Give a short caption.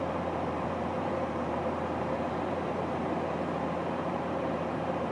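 Flight-deck noise of a De Havilland Canada Dash 8 Q400 in cruise: the steady drone of its PW150A turboprops and propellers, a low hum under the rush of air.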